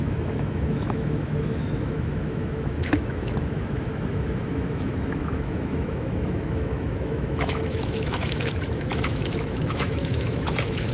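Water splashing and trickling at the edge of a river, a dense crackly spell of several seconds about halfway through, over a steady low rumble and faint hum. A couple of sharp clicks come earlier.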